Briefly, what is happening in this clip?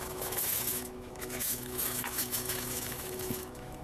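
Aluminium foil being crinkled and pressed down, in irregular rustling bursts.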